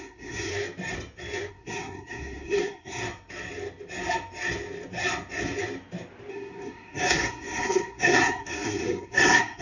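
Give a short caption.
Hand hacksaw cutting through a slotted metal shelf standard.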